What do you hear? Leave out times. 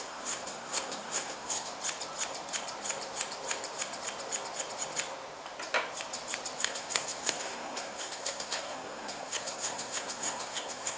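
Steel grooming scissors snipping a Maltese puppy's facial fur.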